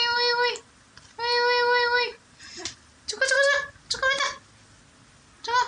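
A high voice calls two long, held 'hey' notes, then gives three short squeals that waver in pitch, the loudest sounds here.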